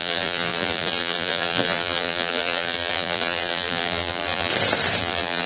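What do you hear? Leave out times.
Wild boar meat and fat sizzling steadily on a hot stone griddle.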